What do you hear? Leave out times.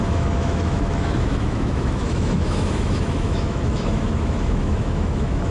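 Steady low mechanical rumble with a faint constant hum, typical of a busy port's ships and dockside machinery running. A few light ticks sit over it.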